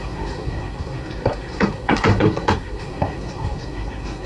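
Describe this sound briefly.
Sharp clicks and taps of kitchen utensils and containers being handled at the counter, in three quick clusters.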